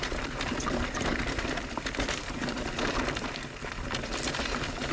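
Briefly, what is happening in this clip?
Riding a 2021 Mondraker Crafty Carbon R electric mountain bike down a trail.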